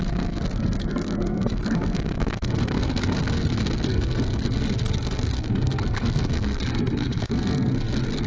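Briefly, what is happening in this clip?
Mountain bike rolling fast over a dirt trail: a steady low rush of wind buffeting a bike-mounted camera's microphone, mixed with tyre rumble and small rattles from the bike.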